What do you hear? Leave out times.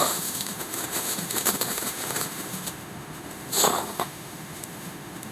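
A dog biting and crunching into chunks of a squash.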